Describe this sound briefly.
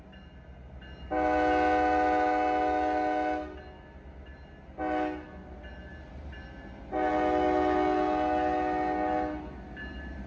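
Locomotive horn blowing the grade-crossing signal, long, long, short, long, which warns that the train is nearing a road crossing. After it, the low rumble of the train grows steadily louder as it approaches.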